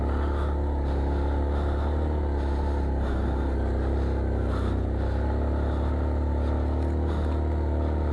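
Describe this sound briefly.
Adventure motorcycle engine running under way at fairly steady revs, with a heavy low rumble underneath.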